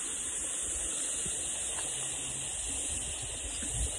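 Cicada chorus in the riverside bush: a steady, high-pitched drone that does not let up.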